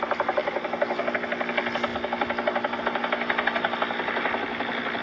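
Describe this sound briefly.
Helicopter rotor chopping in a rapid, even beat over a steady engine hum, hovering.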